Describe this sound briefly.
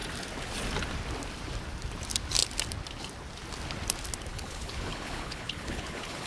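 Small wood campfire burning, crackling with sharp irregular snaps and pops.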